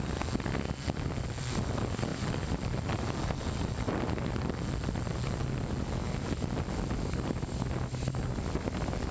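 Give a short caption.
Model hexacopter's electric motors and propellers droning close to the onboard camera, mixed with a rushing, wind-like noise.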